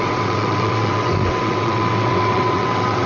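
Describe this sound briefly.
Longer laser engraver with its Ruby 2 W pulsed infrared module engraving plastic.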